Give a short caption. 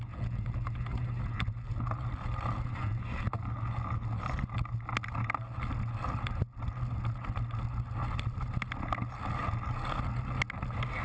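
Steady low rumble of wind and vibration on a camera mounted on a cyclocross bike, with frequent small knocks and rattles as the bike runs over rough dirt and sand.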